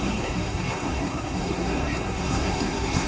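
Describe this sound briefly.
Emergency vehicles' engines running at idle as a steady low rumble, with indistinct voices and a few sharp clicks and knocks.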